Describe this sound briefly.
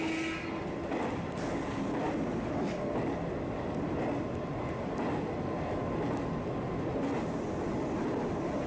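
JR 185-series electric multiple unit heard from inside the driver's cab while running at speed: steady, loud motor and wheel-on-rail noise.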